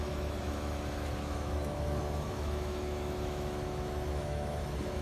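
Steady drone of running machinery: a constant noise with several steady tones and a low hum, unchanging in level.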